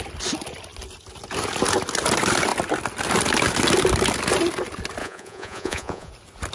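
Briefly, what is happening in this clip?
Water sloshing and splashing as a wire-mesh fish basket full of crappie and white bass is hauled up out of the lake, water streaming off through the mesh.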